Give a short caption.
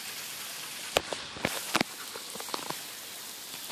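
Steady hiss of water, rain or trickling spring water, with a few sharp taps and knocks.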